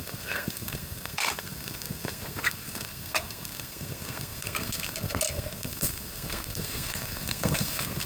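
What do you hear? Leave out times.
Water poured from a metal bottle into a titanium camp pot.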